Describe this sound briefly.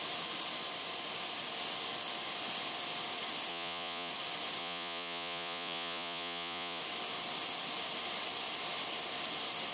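Tongda TDW 350D extrusion blow moulding machine running: a loud, steady mechanical drone with a strong high hiss and a few steady hum tones.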